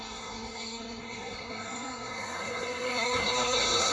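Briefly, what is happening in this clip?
Bonzi Sports 47 Skater RC catamaran's two-stroke gas engine running at speed on the water, a steady buzzing engine note.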